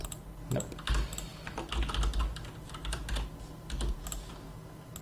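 Computer keyboard typing: scattered keystrokes in short, irregular runs, with a couple of louder ones about half a second in and again around three and a half seconds in.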